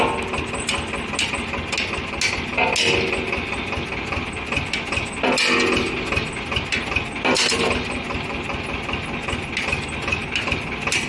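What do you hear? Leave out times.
Hammer blows on a steel cold chisel held against the steel boom of a Cat 424B backhoe.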